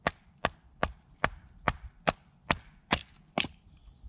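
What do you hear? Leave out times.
A wooden mallet knocking a knife's spine down through a short hazel stick, batoning it to split the wood.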